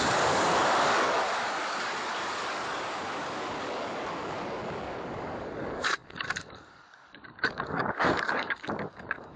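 A model rocket's cluster of E12 black-powder motors ignites with a sudden loud rushing roar, heard from a camera riding on the rocket. The roar fades slowly over several seconds. About six seconds in it breaks into irregular gusts of rushing noise.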